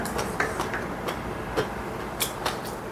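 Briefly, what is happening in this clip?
Eating sounds.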